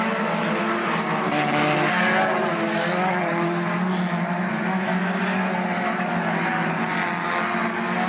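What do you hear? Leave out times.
Several dirt-track race cars running together on the oval, their engines revving up and down as they race through the turns.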